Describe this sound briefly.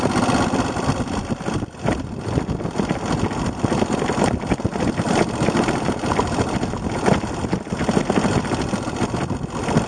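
Yamaha XT250 single-cylinder four-stroke engine running at low speed, with frequent knocks and jolts from the bike rolling over a rough gravel track.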